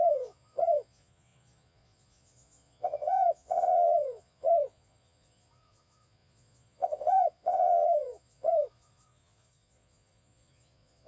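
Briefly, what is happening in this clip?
Spotted dove cooing.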